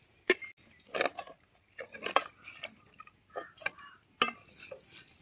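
Long-handled ladle scraping and tapping in a metal bowl of rice flour as it is stirred and scooped: faint, short scrapes and knocks at irregular intervals.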